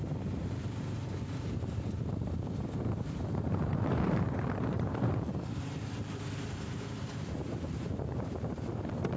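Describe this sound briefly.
Auto-rickshaw engine running steadily while under way, heard from inside the open-sided cabin, with wind buffeting the microphone.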